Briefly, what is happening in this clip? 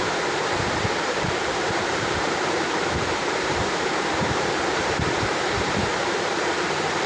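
Steady background hiss and rumble with a few faint, light taps scattered through it.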